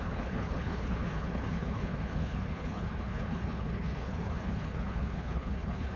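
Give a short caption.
Low, steady rumble of a passing container ship's engine.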